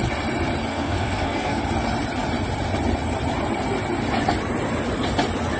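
Diesel-hauled passenger train pulling away, its EMD GT22HW-2 locomotive at the far end: a steady low rumble of engine and running gear. Two brief clicks about a second apart come past the middle.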